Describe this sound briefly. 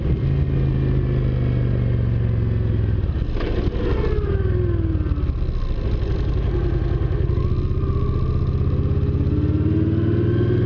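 Motorcycle engine running on the move, picked up close from a windshield-mounted camera.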